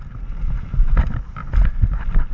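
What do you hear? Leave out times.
Wind buffeting the microphone and the rumble of mountain bike tyres over a loose gravel dirt trail on a fast downhill run, with frequent short knocks and clatters as the bike hits rocks and bumps.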